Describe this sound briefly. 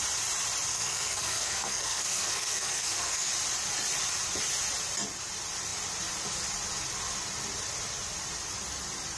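Wet tomato and green chilli paste sizzling loudly in hot butter in a kadhai, a steady hiss.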